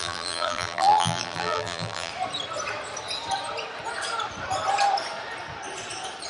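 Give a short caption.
Basketballs bouncing on a hardwood gym floor, with indistinct voices echoing around a large gym.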